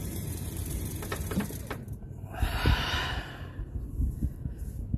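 Electric Lewmar winch motor running steadily as the hinged platform opens, then stopping about one and a half seconds in. A short breathy whoosh follows about a second later, then a few light clicks.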